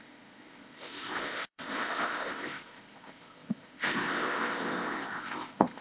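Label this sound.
hoe and water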